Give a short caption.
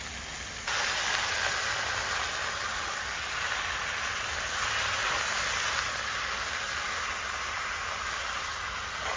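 Chicken and vegetables sizzling as they fry in a pan on a portable gas stove.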